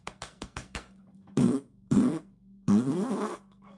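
Blown fart-like raspberry noises: a rapid spluttering run in the first second, then two short blasts and a longer wavering one, followed by a laugh.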